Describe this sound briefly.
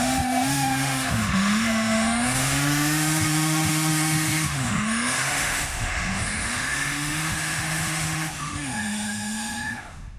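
A drift car's engine revving up and dropping back over and over as it slides, with its tyres squealing and skidding.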